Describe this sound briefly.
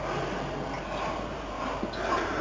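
Water sloshing and splashing in irregular bursts as people wade through a flooded, brick-arched mine tunnel.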